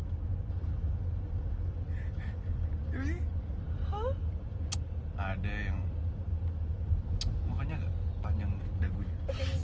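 Steady low rumble of a car, heard from inside its cabin, with short snatches of voices over it and two brief sharp clicks near the middle.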